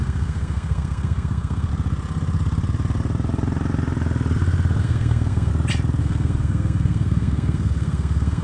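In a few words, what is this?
motorcycle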